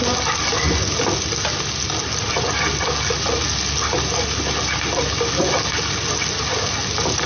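Sliced shallots sizzling in hot oil as they fry until fragrant, stirred with chopsticks that tick and scrape against the pan.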